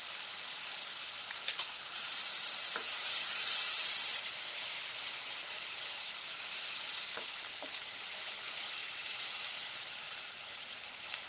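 Spice paste frying in ghee and oil in a nonstick pot, sizzling steadily as a wooden spatula stirs it, the sizzle swelling louder a few times. A few faint taps of the spatula against the pot.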